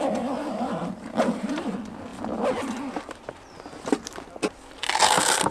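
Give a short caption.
A portable propane fire pit being unpacked and assembled by hand: its padded carry bag handled, tube legs pushed into the metal sockets of the pan, and metal parts rubbing, scraping and knocking. It comes as a series of separate handling noises.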